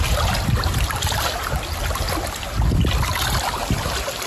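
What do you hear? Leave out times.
Wind gusting on the microphone in low rumbles that come and go, over small waves lapping at a lake shore.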